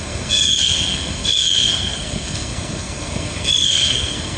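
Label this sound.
animal call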